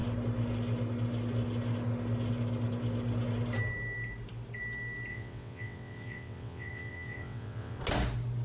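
Microwave oven reheating a mug of coffee, running with a steady low hum, then shutting off with a click about three and a half seconds in and giving four high beeps to signal the heating is done. A sharp clunk comes near the end.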